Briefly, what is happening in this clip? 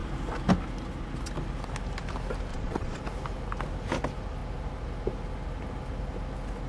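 Scattered sharp plastic clicks and taps from handling a car's glove box and its damper.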